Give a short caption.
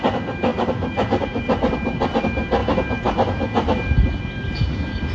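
Narrow-gauge steam train running past: a Hunslet 0-4-0 saddle-tank locomotive with its coaches.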